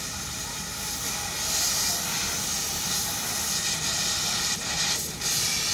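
Steady hiss of compressed air, as from the rubber ship-launching airbags or their air hose, briefly dipping twice about five seconds in.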